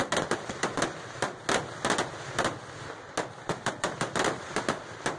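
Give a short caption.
Fireworks barrage (Kerala vedikettu).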